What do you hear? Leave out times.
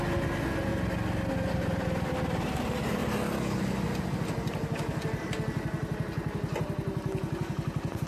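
An engine running steadily.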